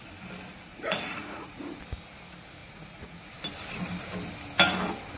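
Battered cauliflower pieces sizzling in hot oil in an iron wok, with a perforated metal skimmer scraping and knocking against the pan about a second in and most loudly near the end.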